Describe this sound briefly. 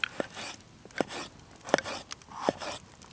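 Knife slicing a red bell pepper on a wooden chopping board.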